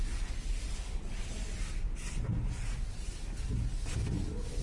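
Cloth duster wiping chalk off a blackboard in a series of rubbing strokes, with a few soft knocks against the board midway.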